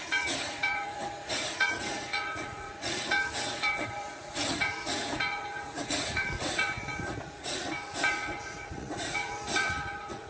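Steam locomotive No. 81 moving slowly past with its exhaust chuffing, about two uneven beats a second, and steam hissing from around the cylinders. Steady ringing tones sound above the chuffs.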